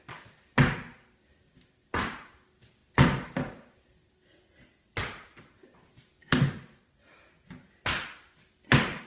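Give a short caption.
Workout reps with gym equipment.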